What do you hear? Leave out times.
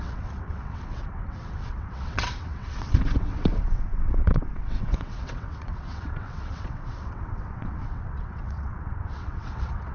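Fishing reel being wound and rod worked through a jerkbait retrieve, heard as many light clicks and handling rustles over a steady outdoor hiss.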